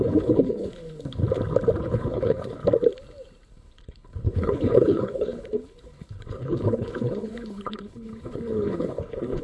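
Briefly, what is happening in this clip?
Scuba regulator breathing heard underwater.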